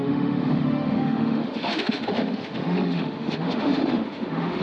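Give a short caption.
Volvo 240 rally car at full speed on a gravel stage. First it comes past.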